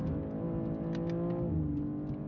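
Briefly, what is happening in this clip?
BMW G87 M2's twin-turbo inline-six, heard inside the cabin, pulling hard on a track lap.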